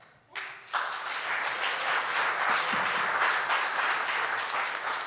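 Audience applause that starts about half a second in, quickly builds and then holds steady.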